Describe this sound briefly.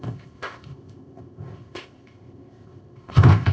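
Vacuum cleaner motor and plastic housing knocking and clattering as they are handled and pulled apart by hand. Scattered light clicks.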